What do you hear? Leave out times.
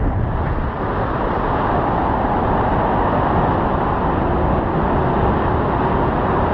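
Wind rushing over a GoPro camera's microphone during a tandem paraglider flight.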